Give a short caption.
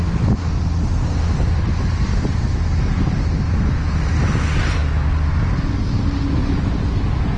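Dodge Challenger R/T's 5.7 HEMI V8 cruising steadily at low speed, a low engine rumble mixed with tyre hiss on a wet road and wind buffeting the microphone.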